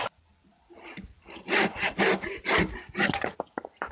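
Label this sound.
saw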